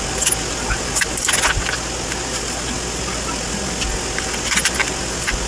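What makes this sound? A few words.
knife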